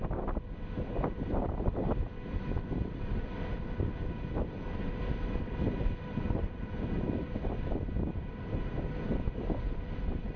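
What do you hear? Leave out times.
Steady drone of the Condor Vitesse high-speed catamaran ferry under way, a constant whine of several even pitched tones over a thick rushing noise, with wind buffeting the microphone.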